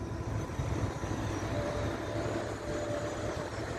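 Steady low hum of a ship's machinery under a constant rushing noise, with no sudden sounds.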